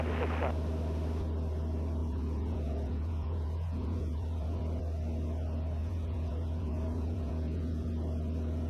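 Van's RV-6A light aircraft's piston engine and propeller droning steadily in cruise, heard as cockpit audio, with an even low hum that holds one pitch throughout.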